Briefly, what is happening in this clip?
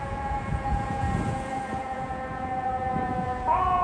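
FDNY fire engine's mechanical siren wailing, its pitch sagging slowly as it winds down.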